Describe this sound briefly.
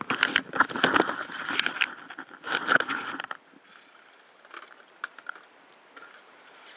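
Scuba regulator exhaust bubbles crackling and scraping past an underwater camera housing.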